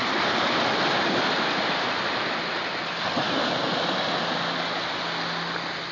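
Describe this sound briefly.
Small Gulf of Mexico waves breaking and washing up the beach at the water's edge.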